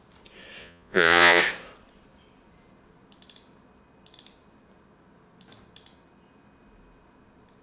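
A man sneezes once, loudly, after a short intake of breath. A few light computer-mouse clicks follow.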